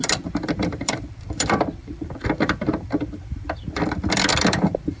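Small socket wrench with an 8mm socket loosening the nuts of a tail light assembly: irregular metallic clicks and taps, with a denser stretch of clicking and rattling about four seconds in.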